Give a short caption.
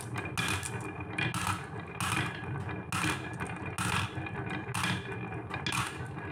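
Glass marbles rolling one after another along a carved wooden wavy marble track.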